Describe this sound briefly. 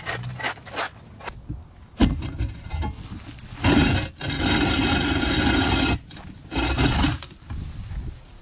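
Shovel blade scraping across the ground in several long strokes.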